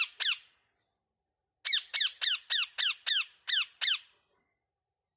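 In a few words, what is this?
parakeet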